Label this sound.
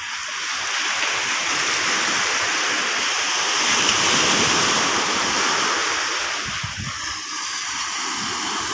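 surf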